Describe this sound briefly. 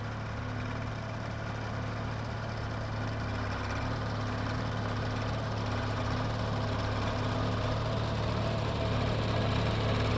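1959 Fordson Major tractor engine running steadily at little more than idle while it pulls a ripper through hard ground.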